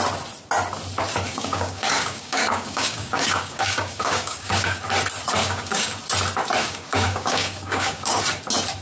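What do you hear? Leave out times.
Metal spoon stirring briskly in a small stainless steel saucepan, clinking rapidly and steadily against the sides while custard powder and sugar are dissolved in water.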